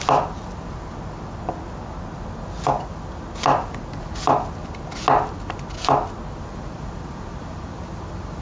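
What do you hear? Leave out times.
Kitchen knife chopping carrot on a wooden cutting board.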